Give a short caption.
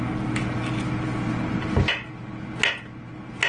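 A metal fork clicking and scraping against a ceramic bowl while mashing banana.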